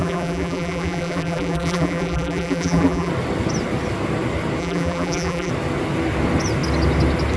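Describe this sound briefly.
A black Ford Mustang's engine running with a low, steady rumble.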